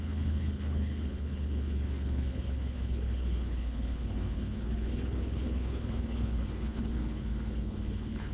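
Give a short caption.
Mercedes-Benz G-Class engine pulling steadily under load, heard close up from the vehicle's side as it climbs a steep off-road ramp.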